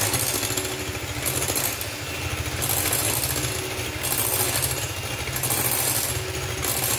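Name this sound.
hand mixer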